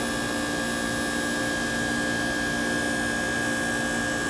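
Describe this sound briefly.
2001 Carrier heat pump outdoor unit running in defrost mode: the compressor gives a steady hum with a higher tone over it, and the condenser fan is stopped.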